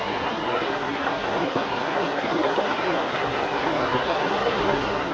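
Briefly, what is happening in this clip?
A shallow rocky woodland brook babbling and rushing over stones in a steady stream of water noise.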